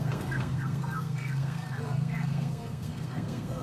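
A steady low engine hum, like an idling motor vehicle, with voices talking in the background.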